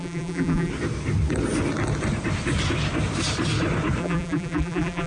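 Border Collie bitch panting faintly and steadily, about three breaths a second, while nursing her day-old litter.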